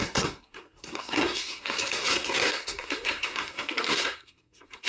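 Paper packaging being handled: a manila mailer being opened and a cardboard comic mailer pulled out of it, a dense run of crisp rustles and clicks that stops about four and a half seconds in, with one more short burst near the end.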